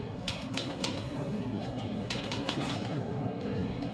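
Typing: irregular sharp keystroke clicks in small clusters, over a low murmur of indistinct voices.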